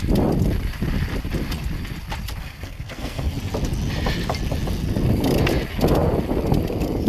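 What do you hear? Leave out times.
Mountain bike ridden fast downhill: a continuous low rumble of tyres on grass and dirt, with the chain and frame rattling over bumps.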